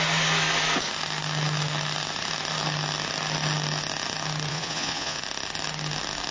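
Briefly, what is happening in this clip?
MIG welder welding steel braces to a chequer-plate steel lid.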